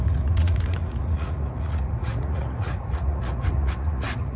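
Wooden stick ramming a potato down the PVC barrel of a potato gun, making irregular scraping and rubbing with small clicks. The potato is too tight a fit for the barrel.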